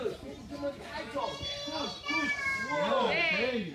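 Young children's high-pitched voices squealing and wailing in sliding, wavering tones, loudest in a long wavering cry about three seconds in.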